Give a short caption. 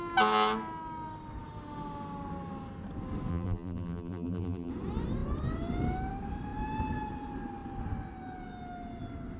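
Emergency vehicle sirens wailing up and down.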